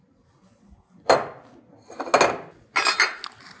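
A spatula knocking and scraping against a mixing bowl as thick chocolate batter is scraped into a metal cake pan, three clinks about a second apart, then the bowl set down on the stone counter.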